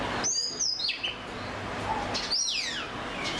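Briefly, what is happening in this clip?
Oriental magpie robin singing: a varied run of clear whistles.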